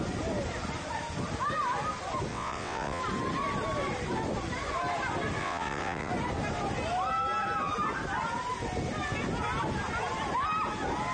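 Waterfall pouring steadily onto rock and onto people standing in it, with many overlapping voices of a crowd of bathers calling out over the water.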